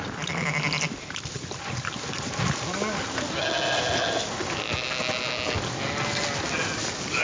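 Sheep and goats bleating, several separate calls spread over a few seconds.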